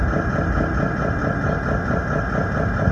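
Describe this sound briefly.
DXR2 RC bulldozer with its engine sound running steadily at idle.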